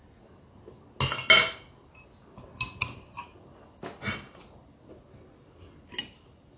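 A metal spoon clinking and scraping against ceramic dishes. The loudest clinks come in a quick cluster about a second in, followed by scattered lighter taps.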